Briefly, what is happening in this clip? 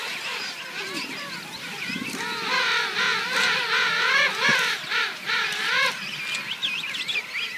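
Chorus of penguins calling across a colony.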